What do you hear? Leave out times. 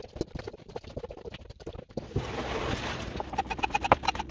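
A chef's knife cutting vegetables on a plastic cutting board: irregular taps and clicks of the blade hitting the board.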